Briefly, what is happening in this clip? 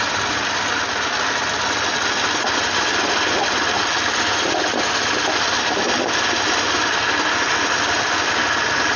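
BMW R1150GS air-cooled flat-twin (boxer) engine running steadily at idle.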